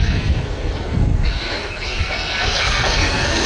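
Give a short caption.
Arrma Kraton 6S RC monster truck's brushless motor whining in repeated bursts of throttle.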